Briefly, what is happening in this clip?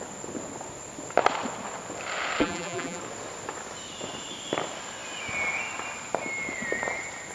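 Fireworks going off all around in many sharp bangs and crackles at irregular intervals.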